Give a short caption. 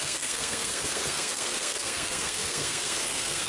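Steady rain falling.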